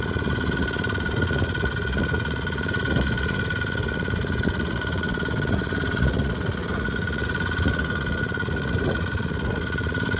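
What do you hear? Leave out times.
Single-cylinder diesel engine of a two-wheel walking tractor running steadily under load as it pulls a trailer through deep mud. A steady high whine runs over the engine's low chug.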